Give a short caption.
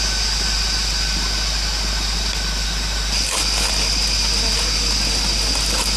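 Small fire of twigs and dry palm leaves catching and burning.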